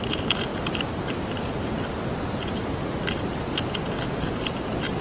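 Tiny dry ticks and scratches from a mating pair of slender tiger longhorn beetles (hosotora-kamikiri) clambering on a branch, picked up by a close microphone over a steady hiss. The ticks come in small clusters, in the first second, again about three and a half seconds in, and near the end.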